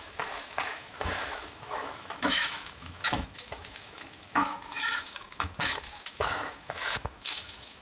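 A flat metal spatula scraping and pressing a kulcha on a hot tawa, in short irregular strokes, with light sizzling of ghee under the bread. The two loudest scrapes come near the end.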